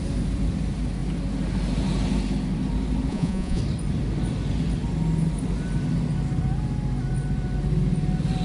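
Steady low drone of a car's engine and road noise, heard from inside the cabin while driving slowly in traffic.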